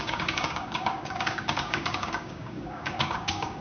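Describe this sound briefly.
Typing on a computer keyboard: bursts of rapid keystrokes separated by short pauses.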